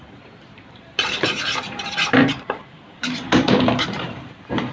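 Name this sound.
aerosol spray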